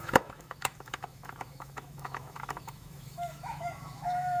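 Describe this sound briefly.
Clicks and light knocks of a Honda Vario 125's air filter box cover being unscrewed and opened, over a steady low hum.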